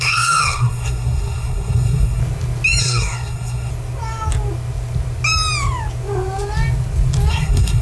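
Young kittens, about four weeks old, meowing. Three loud, high-pitched meows rise and fall in pitch, a couple of seconds apart, followed by several softer, shorter mews, over a steady low hum.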